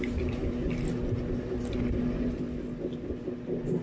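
Close-miked chewing of a soft white-bread sandwich, wet and squishy, with many small mouth clicks scattered through.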